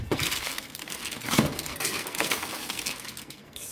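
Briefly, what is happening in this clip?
Plastic packaging bag and protective sheet crinkling and rustling as a new laptop is unwrapped.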